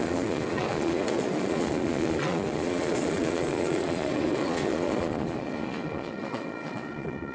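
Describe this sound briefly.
Train of loaded flatcars rolling past close by: a steady rumble of steel wheels on rail with clickety-clack over the rail joints.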